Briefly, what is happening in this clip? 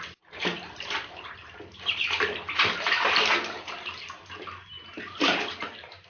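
Water splashing and sloshing in a plastic tub as a baby monkey and two ducklings paddle and thrash about.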